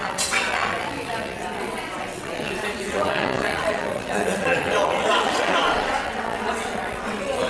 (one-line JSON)
{"title": "Knightshayes Court, Tiverton, UK - Knightshayes Court canteen", "date": "2017-09-06 11:05:00", "description": "This recording was made in the stables cafe at Knightshayes Court. The canteen was about half full. Recorded on a Zoom H5", "latitude": "50.93", "longitude": "-3.48", "altitude": "155", "timezone": "Europe/London"}